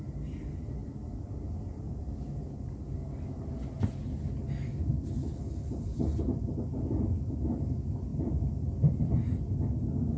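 Rumble inside a Class 350 Desiro electric multiple unit carriage as the train runs. There is a sharp knock about three and a half seconds in and a short hiss a little later, and the rumble grows louder in the second half with scattered clunks.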